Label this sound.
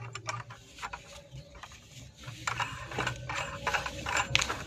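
pipe fitting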